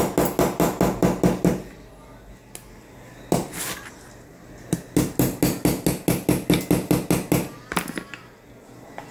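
Small hammer tapping a pair of steel cuticle nippers against a metal block, metal on metal: two quick runs of light strikes, about six a second, with a single strike between them and a couple more near the end. The nipper jaws are being worked back into shape during repair and sharpening.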